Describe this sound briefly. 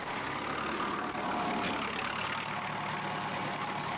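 Heavy earthmoving machinery engines running under load, swelling louder a few times as the machines work.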